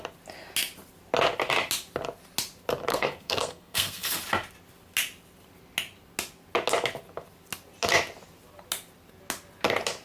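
White chocolate bars snapped into squares by hand, each piece dropped into a plastic bowl: a quick, irregular series of sharp snaps and light clicks.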